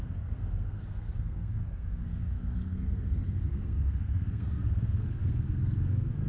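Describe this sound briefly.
Town street ambience: a steady low rumble of traffic.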